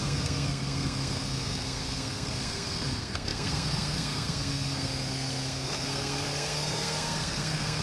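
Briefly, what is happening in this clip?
Suzuki GSR750's inline-four engine running under way, its pitch rising and falling again and again as the rider opens and closes the throttle.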